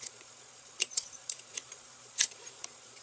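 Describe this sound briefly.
Metal clicks and clinks of a chuck key and lathe chuck jaws being worked by hand to clamp an aluminium blank. The clicks come irregularly.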